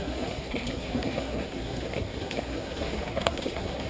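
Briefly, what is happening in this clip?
Mountain bike riding over a dirt trail: a steady rumbling rush of tyres and wind on the microphone. A few sharp knocks and rattles come as the bike jolts over bumps.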